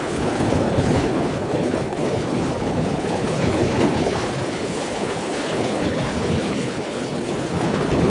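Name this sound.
ambient noise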